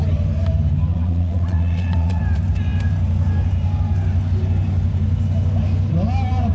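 A Pro Stock mud racing truck's engine idling loudly and steadily with a fast pulse as the truck sits and creeps at the starting line before a pass. Voices can be heard over it.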